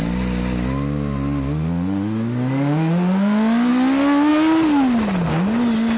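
Kawasaki Ninja ZX-25R's 250 cc inline-four engine accelerating hard from a standstill. The pitch climbs in steps through a couple of quick gear changes, rises in one long pull to about four and a half seconds in, drops, then holds steady at cruising speed.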